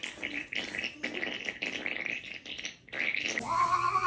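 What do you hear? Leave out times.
A cat scratching and digging in litter, a rapid rustling.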